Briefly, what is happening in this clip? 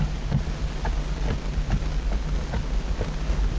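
Scattered light ticks and taps as a barn owl's talons step and scrape on the plywood of its nest box.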